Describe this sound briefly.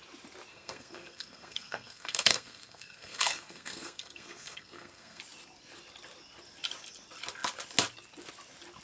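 People eating by hand: wet chewing and lip-smacking, with scattered sharp smacks.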